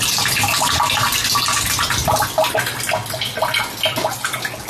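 Rainwater from a guttering downpipe pouring through a diverter hose into a plastic water butt, a thin stream splashing steadily onto the water collected inside.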